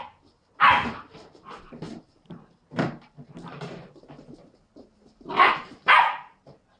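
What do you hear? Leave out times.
Small black-and-tan puppy barking in play: a quick run of about six barks.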